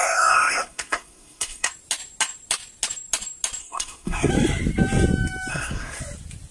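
A rooster crows, one call about a second and a half long that falls at the end. Then a hammer drives a nail into wood, about a dozen quick taps at four or five a second. The rooster crows again over a low rumble.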